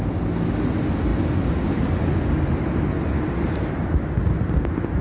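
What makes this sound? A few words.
traffic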